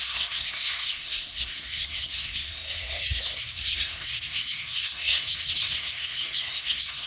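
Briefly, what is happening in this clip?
Many small birds chirping continuously in the background.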